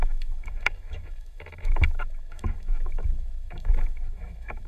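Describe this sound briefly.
Water sloshing and splashing around a diver at and just below the sea surface, over a steady low rumble.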